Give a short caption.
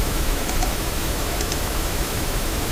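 A few faint computer mouse button clicks against near-silent room tone.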